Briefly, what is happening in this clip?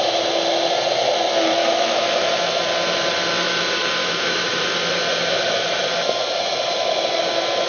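Shaper Origin handheld CNC router running steadily with a 16 mm pocketing bit, cutting a deep pocket: an even whirring, rushing noise.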